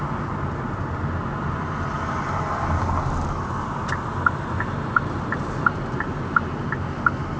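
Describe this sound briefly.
Steady road and engine noise inside a moving car.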